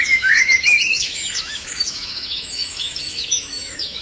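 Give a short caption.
Several songbirds singing at once: quick trills and many short chirps that sweep up and down in pitch.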